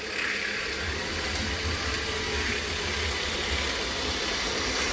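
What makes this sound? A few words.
robot vacuum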